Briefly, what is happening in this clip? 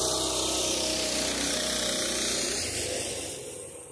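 Small tractor powered by a Predator 212 single-cylinder engine, running under load while hauling hay. It grows steadily louder as it comes close, peaks with a sweeping change in pitch as it passes.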